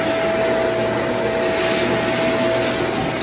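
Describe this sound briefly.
Upright vacuum cleaner running steadily on carpet, with frequent irregular crackling and clicking as bits of debris are sucked up through it.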